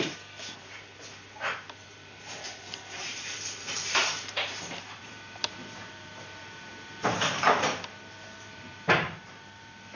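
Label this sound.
handling noise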